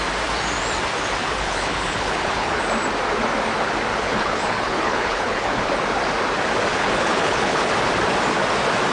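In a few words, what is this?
waterfall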